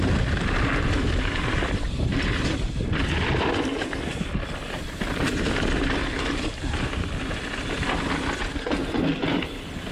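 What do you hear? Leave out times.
Cannondale Jekyll mountain bike descending a loose dirt singletrack: steady rumble of tyres on dirt, with frequent sharp knocks and clatter from the bike hitting roots and bumps, the noise swelling and easing with speed.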